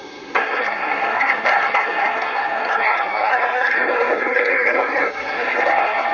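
President HR2510 mobile radio's speaker receiving a transmission. A thin band of hiss and garbled, distorted voice comes up about half a second in, with a steady whistle tone sliding slightly in pitch over it. The sound breaks off briefly near the end, then comes back.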